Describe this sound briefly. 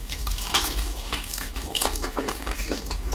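Close-miked eating sounds: Cheetos-crusted fried chicken pulled apart by hand and chewed, with crunching, wet mouth sounds and many irregular crackles and clicks.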